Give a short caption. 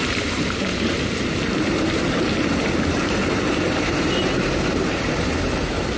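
Intercity coach bus's diesel engine running close by as it moves along the road, a steady, loud vehicle rumble with road traffic mixed in.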